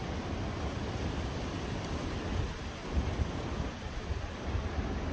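Strong gusty wind buffeting the microphone: a steady low rush that swells and dips with the gusts.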